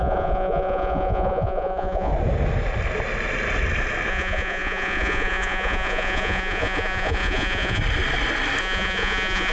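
Muffled underwater rushing and low rumbling picked up by a camera held underwater while snorkeling. About one and a half seconds in, the sound gets a brighter hiss.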